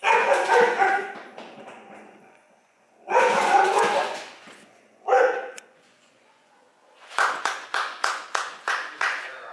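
Dog barking in several loud bursts, ending in a run of quick barks from about seven and a half to nine and a half seconds in.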